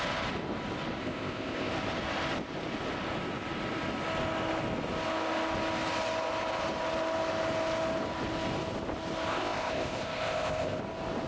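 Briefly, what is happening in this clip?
Madill 2250 tracked harvester's diesel engine and hydraulics running while it works, a steady whine coming and going over the engine, with several brief surges in level.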